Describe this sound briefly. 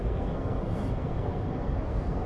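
Nanjing Metro S1 line train running at speed, heard from inside the carriage: a steady rumble with a steady whine above it.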